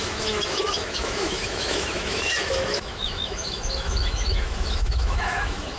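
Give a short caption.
Outdoor ambience of insects buzzing, with a steady high insect drone and birds chirping now and then; a low rumble comes and goes.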